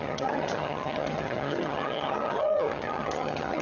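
Chatter of several voices mixed together, with one louder drawn-out call near the middle that rises and falls in pitch.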